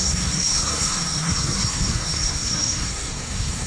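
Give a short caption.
Outdoor background noise: a steady low rumble.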